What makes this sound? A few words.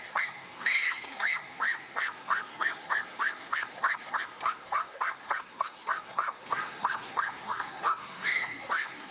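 bird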